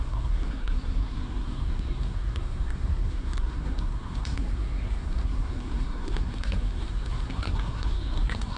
545台灣南投縣埔里鎮桃米里 - droplets and Bird sounds
In the woods, Evaporation of moisture droplets, Bird sounds